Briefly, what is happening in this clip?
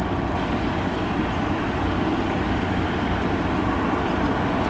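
Steady low rumble of the tugboats' engines and the shipyard across the water, with some wind on the microphone.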